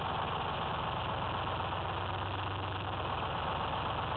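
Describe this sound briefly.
Detroit Diesel 6V53 two-stroke V6 diesel running steadily at idle, with no rise or fall in pitch, on its first run with a freshly rebuilt blower.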